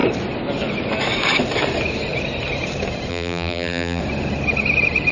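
Electric motors and gearboxes of radio-controlled rock crawler trucks whining as they climb a rocky dirt bank, with a steady hum and a few short scrapes and knocks of the trucks on dirt and stone.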